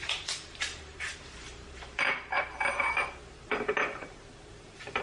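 Hard objects being handled and set down: a few light clicks, then a louder clatter with a short ring about two seconds in, two more knocks just before four seconds and a last click near the end.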